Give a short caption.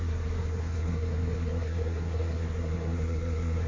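Porsche 911 Carrera 4 Cabriolet's flat-six engine idling steadily, growing gradually louder.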